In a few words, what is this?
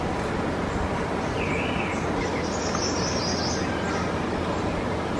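wind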